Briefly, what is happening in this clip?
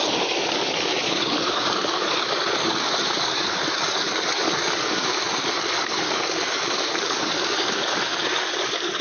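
Water gushing from an irrigation pump's outlet pipe into a field channel.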